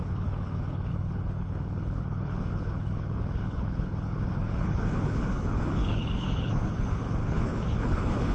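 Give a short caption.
Honda 650 motorcycle engine running at a steady cruise, heard from on the bike, with a steady rush of wind and road noise.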